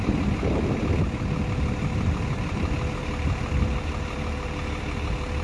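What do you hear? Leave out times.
Vehicle engine idling steadily.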